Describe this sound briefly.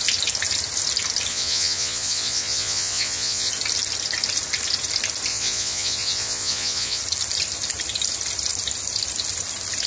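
Onion bhajis, balls of onion in gram-flour batter, deep-frying in hot oil in a deep fryer: a steady, dense sizzle full of small crackling pops.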